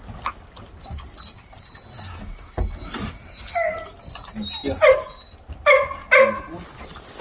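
Dogs vocalising at feeding time: a faint, thin, high whine through the first half, then three short, loud yelping barks about four and a half to six seconds in.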